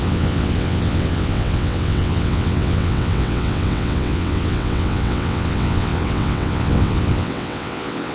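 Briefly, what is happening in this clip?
Washworld Razor touchless car wash spraying high-pressure water over a car.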